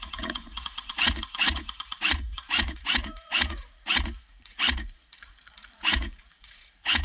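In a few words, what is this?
airsoft gun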